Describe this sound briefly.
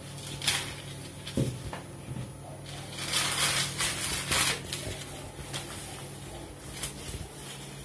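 Soft rustling, scraping and light knocks of hands handling rolled-out pizza dough on a wooden board as it is unrolled off a wooden rolling pin and smoothed flat.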